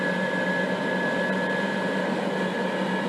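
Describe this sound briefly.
Belgian IC 2N double-deck push-pull train with its Series 18 electric locomotive humming at the platform.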